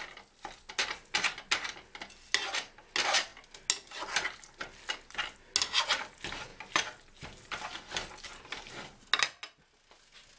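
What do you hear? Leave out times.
A utensil scraping and stirring browning ground beef and onions around a hot skillet in quick, irregular strokes, with the meat sizzling underneath.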